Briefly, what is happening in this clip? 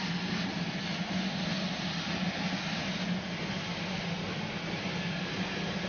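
Locomotive running nearby.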